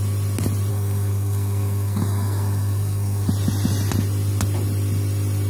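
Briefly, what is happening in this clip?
A steady low hum, with a few sharp clicks scattered through it.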